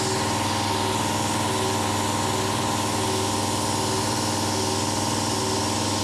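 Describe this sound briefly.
1995 Haas VF-3 CNC vertical mill cutting: the spindle runs at steady speed as a small end mill pockets slots into a metal fixture block.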